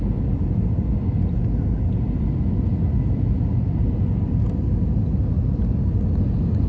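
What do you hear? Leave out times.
Steady low rumble of airliner cabin noise inside an Airbus A321.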